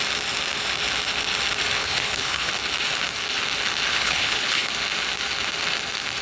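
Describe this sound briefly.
Stick-welding arc crackling and sizzling steadily and without a break as a Böhler Fox EV 50 7018 low-hydrogen electrode lays a buildup (buttering) bead on steel plate.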